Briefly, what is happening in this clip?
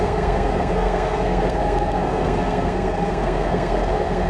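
HŽ class 2062 diesel locomotive running with a steady low drone as it moves slowly past with a train of loaded freight wagons.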